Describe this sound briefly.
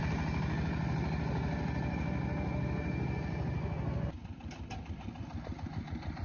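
Single-cylinder farm diesel engine running with a rapid, even chugging.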